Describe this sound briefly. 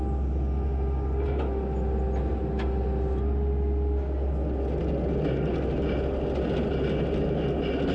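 Takeuchi TL250 compact track loader's diesel engine running steadily under work, a low constant drone with a steady tone above it, as the loader raises its pallet forks and turns on its tracks.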